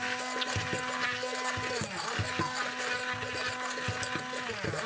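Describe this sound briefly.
Hand-held immersion blender whirring as it purées a creamy sauce in a frying pan.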